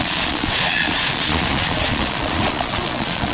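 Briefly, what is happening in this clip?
Snow crunching irregularly under footsteps and hands as people walk about in deep snow and pack it, with faint voices now and then.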